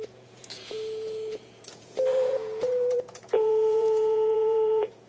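Telephone line tones heard through the handset. First, two short busy-signal beeps as the line drops. Then two short beeps of a slightly different pitch, and one long ringing tone of about a second and a half as a new call is placed.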